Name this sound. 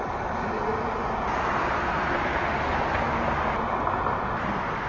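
traffic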